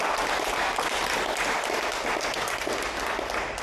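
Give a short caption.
A small audience applauding.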